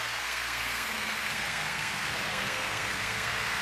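Studio audience applauding steadily, with a faint low hum underneath.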